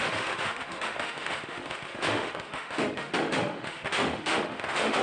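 A string of firecrackers going off in rapid, continuous crackling bangs, with louder clusters of bangs every second or so.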